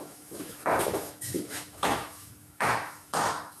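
Heeled shoes clicking on a ceramic tile floor: about five footsteps, roughly a second apart, each followed by a short echo, over a faint steady hum.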